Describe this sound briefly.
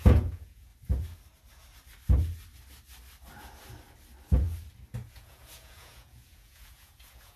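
Hands scrubbing shampoo lather into a wet dog's coat: a soft, steady rubbing and scratching.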